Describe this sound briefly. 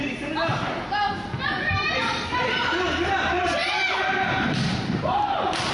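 Indistinct children's and spectators' voices and shouts echoing in an indoor soccer arena, with occasional thuds of the soccer ball being kicked.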